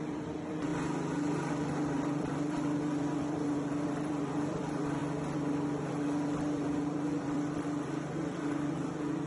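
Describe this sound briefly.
Soap production machinery running: the motors of a soap plodder extruding a continuous bar and the bar-cutting line make a steady electric hum and drone.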